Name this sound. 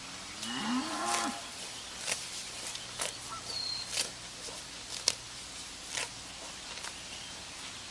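cow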